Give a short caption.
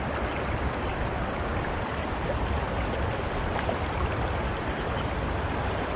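Steady rush of a shallow river running over a riffle.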